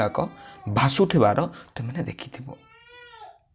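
A man speaks, then a cat meows once near the end: a single call under a second long that wavers and falls in pitch at its close.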